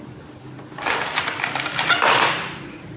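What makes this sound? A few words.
screws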